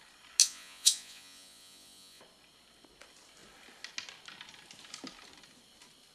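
Two sharp clicks about half a second apart, then a scatter of fainter light clicks and taps a few seconds later.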